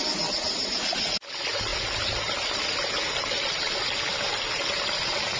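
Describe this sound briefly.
Steady countryside ambience of insects chirring.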